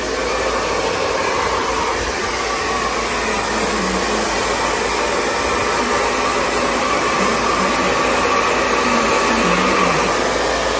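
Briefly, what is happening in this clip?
Handheld hair dryer running steadily, blowing air onto the hair.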